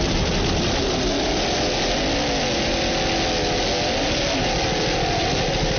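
Supercat-class offshore racing catamaran's engines running at high speed, their pitch wavering up and down, over a steady rushing noise.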